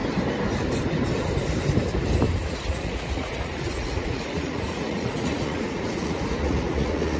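A loaded narrow-gauge sugarcane train's bins rolling past, a steady running noise of steel wheels on rail.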